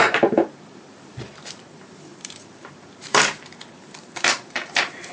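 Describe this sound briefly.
Gloved hands handling a phone lens kit's small accessories on a tabletop: scattered rustles, taps and clicks.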